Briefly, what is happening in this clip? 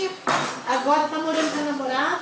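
Dishes and cutlery clinking in a few sharp knocks, with indistinct voices talking over them.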